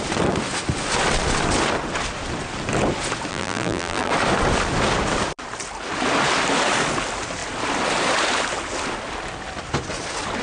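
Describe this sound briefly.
Wind buffeting the microphone and seawater rushing along a sailboat's hull under spinnaker, rising and falling in uneven surges.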